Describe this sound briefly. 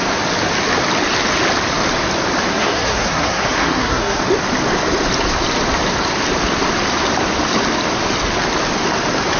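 Shallow river running fast over rocks and riffles.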